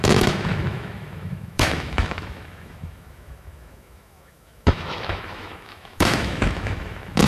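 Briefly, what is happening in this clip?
Daytime aerial fireworks.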